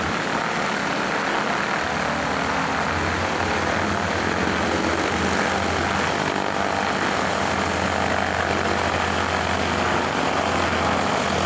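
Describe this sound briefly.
North American SNJ-5 Texan's nine-cylinder Pratt & Whitney R-1340 radial engine and propeller running steadily through aerobatic manoeuvres.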